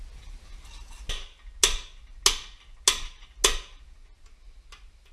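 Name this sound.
aerosol spray can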